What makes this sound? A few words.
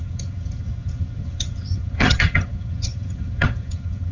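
butterfly knife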